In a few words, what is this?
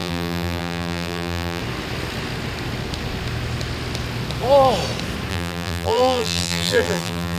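golf club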